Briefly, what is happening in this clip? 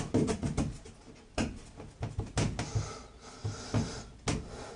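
Irregular light knocks and rattles from a white wooden crib side, with a plexiglass sheet screwed inside it, being gripped and handled.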